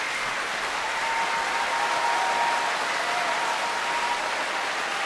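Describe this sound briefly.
Audience applauding steadily in a large concert hall.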